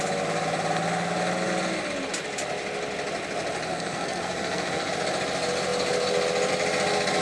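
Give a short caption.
Classic truck engines running close by, their engine speed rising and falling in places as they are revved and pull away.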